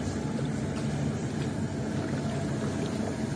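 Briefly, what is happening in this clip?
A boat engine running steadily, a low even drone that holds the same note throughout, with a hiss of water and air noise over it.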